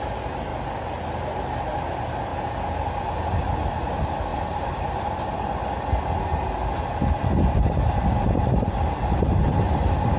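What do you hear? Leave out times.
City bus pulling away and driving past close by on a wet street. Its engine rumble builds and is loudest as it passes.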